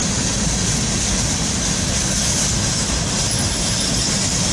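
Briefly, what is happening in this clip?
Freight train of covered hopper cars rolling past close by: a steady rumble of steel wheels on rail with a high hiss over it and a few faint clicks.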